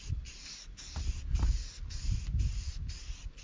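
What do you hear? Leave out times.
Aerosol spray-paint can hissing in a long run of short bursts, the nozzle pressed and released again and again with brief breaks between. A low rumble swells and fades underneath.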